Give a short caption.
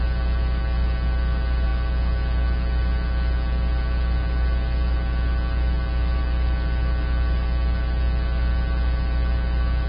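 Steady low electrical hum at a very low level, unchanging throughout, with no other sound over it.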